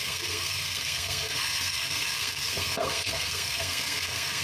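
Oil sizzling steadily in a steel pan under freshly added mashed potato and tomato masala. A single sharp knock comes about three seconds in.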